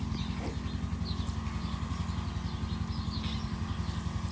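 Small birds chirping in short, scattered calls over a steady low engine hum.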